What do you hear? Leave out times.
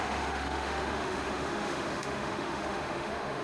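Steam locomotive hauling a train of passenger coaches past at close range.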